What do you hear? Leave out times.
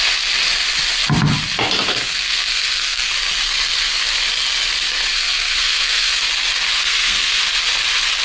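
Chopped peppers, onions and lobster meat sizzling in a hot non-stick frying pan, with a few sharp knocks as the pan is tossed and stirred.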